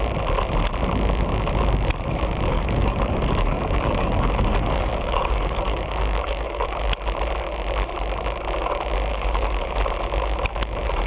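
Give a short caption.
Road bike riding along a tarmac lane: a steady rush of wind on the handlebar-mounted action camera's microphone with a deep rumble, over light rattling and a few clicks from the bike.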